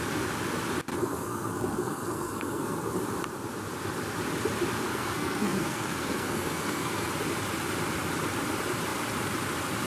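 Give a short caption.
Spring water pouring over a small weir and splashing down a rocky stream bed: a steady rushing, with three momentary dropouts.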